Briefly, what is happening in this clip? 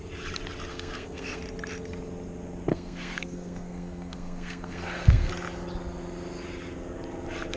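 An engine drones steadily, its pitch slowly drifting, with two sharp knocks.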